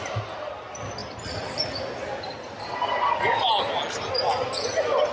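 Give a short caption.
Indoor gym during a basketball game.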